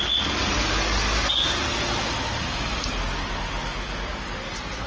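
Street traffic noise with a car engine running close by as a steady low rumble. Two short high beeps come in the first two seconds, and a single click follows about three seconds in.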